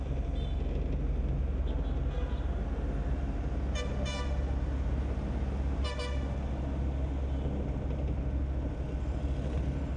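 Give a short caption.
A steady low drone of a vehicle's engine and road noise, heard from inside the moving vehicle.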